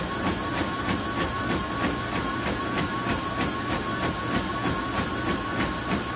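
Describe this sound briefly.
Motorised treadmill running at 8.5 mph under a runner: a steady motor whine with two high tones, and the fast, even thud of running footfalls on the belt.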